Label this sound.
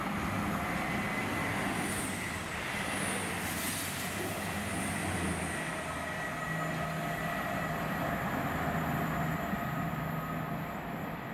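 train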